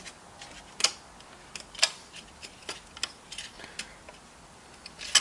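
Scattered light clicks and taps of hard plastic taillight parts being handled and fitted together on a workbench, at an irregular pace of about one click a second.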